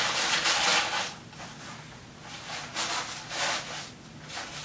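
Plastic bags crinkling and rustling as a zip-top bag of small items is stuffed into a green stuff sack. It comes in a long burst for the first second or so, then in several shorter bursts.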